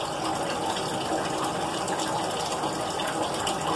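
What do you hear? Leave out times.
Steady, unbroken rushing of running water, even in level throughout.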